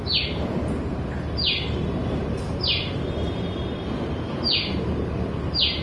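A bird calling from the film's soundtrack, heard through the hall's speakers: five short notes, each sliding quickly down in pitch, about one to two seconds apart, over a steady background hiss.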